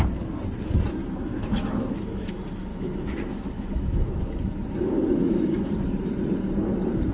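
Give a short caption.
Wind buffeting the microphone on an open boat, a steady rushing noise with scattered knocks and clicks from fishing gear being handled against the aluminum hull. A faint steady motor hum sits underneath, clearest early on.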